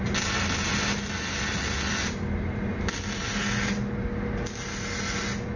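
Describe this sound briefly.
A shop power tool working on the car's exhaust pipe, making a hissing noise.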